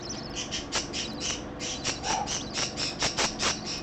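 A small pet animal's feeding sounds: a run of short, high squeaks that come faster and closer together in the second half.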